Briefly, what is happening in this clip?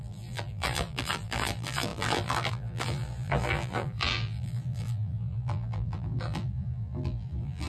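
A deck of tarot cards being shuffled by hand.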